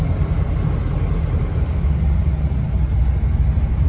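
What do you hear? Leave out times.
Road and engine noise inside a moving vehicle: a steady low rumble.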